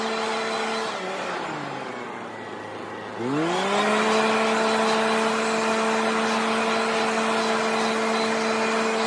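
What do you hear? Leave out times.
Husqvarna backpack leaf blower's two-stroke engine running at full throttle while clearing grass clippings.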